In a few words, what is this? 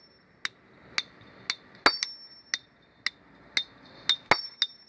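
hammer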